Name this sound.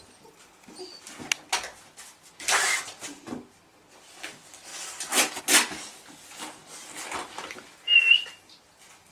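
dog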